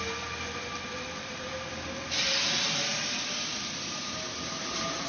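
Double-deck electric commuter train rolling past along the platform, its motor whine slowly rising in pitch as it gathers speed over a rumble of wheels. A broad hiss sets in abruptly about two and a half seconds in.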